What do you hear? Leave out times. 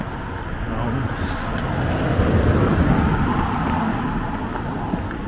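A road vehicle passing by.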